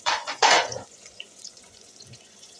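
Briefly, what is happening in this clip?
Chopped onions sizzling faintly in oil in an aluminium pot.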